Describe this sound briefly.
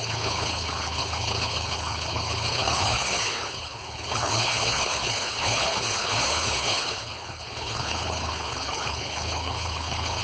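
Engine on a test stand, running on its freshly repaired ECU.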